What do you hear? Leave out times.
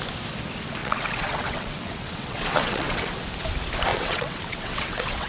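Wind buffeting the microphone, a steady low rumble, with irregular rustling swishes from the ripe rice plants around it.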